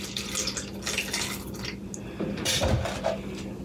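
Milk pouring from a plastic jug into a plastic blender cup packed with ice cream and berries: a faint liquid splashing and trickling, with one brief louder thump near three seconds in.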